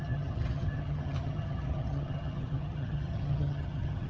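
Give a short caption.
Two Canadian Pacific diesel-electric locomotives running light and moving away along the track: a steady, deep diesel engine rumble with the wheels rolling on the rails.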